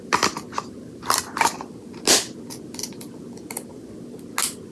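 Handling noise from the money box: a handful of short, sharp clicks and knocks, the loudest a little over two seconds in.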